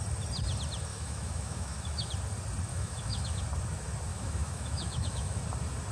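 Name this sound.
bird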